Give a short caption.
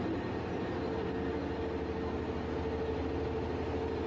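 JR West DEC741 diesel-electric inspection train departing and rolling past at low speed, its engines giving a steady drone.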